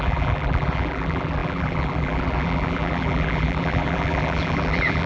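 Outdoor city ambience: a steady low rumble of traffic with wind buffeting the microphone, and a short high chirp about five seconds in.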